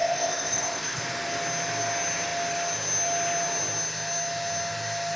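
Wall-mounted electric hand dryer running at full speed: a steady high motor whine over a rush of air. Right at the end it switches off and the whine starts to drop as the motor spins down.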